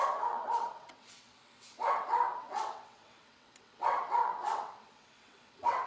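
Pet dog barking in short bursts, two or three barks roughly every two seconds, with a single sharp bark near the end: alarm barking at a delivery person arriving at the house.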